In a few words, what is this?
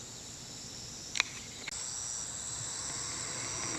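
insects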